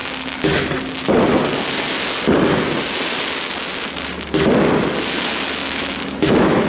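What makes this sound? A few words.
fireworks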